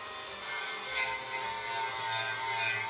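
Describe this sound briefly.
A power tool scouring rust off a steel car frame: a continuous gritty grinding over a steady motor whine.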